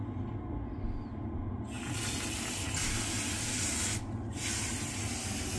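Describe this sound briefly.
Kitchen tap water running into a stainless-steel pot of cooked rice in the sink as the rice is rinsed.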